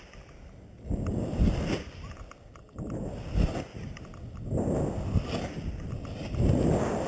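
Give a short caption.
Wind rushing over the microphone of a paraglider pilot's camera during acro manoeuvres, surging and dropping as the pilot swings.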